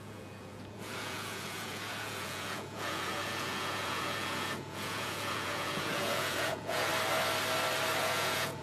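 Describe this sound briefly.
Ortho Vision blood bank analyser running.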